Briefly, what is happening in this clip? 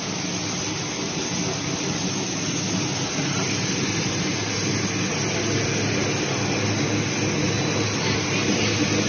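Machinery of a popcorn production line running: a steady mechanical hum from electric motors.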